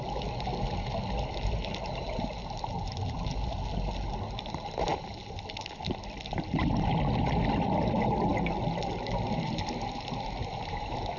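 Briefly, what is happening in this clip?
Scuba diver's regulator breathing heard underwater.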